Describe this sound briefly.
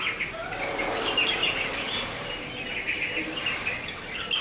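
Red-vented bulbuls chirping in many quick, short notes throughout.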